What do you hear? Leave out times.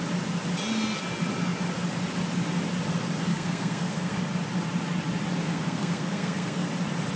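Vehicle engine idling, a steady low hum.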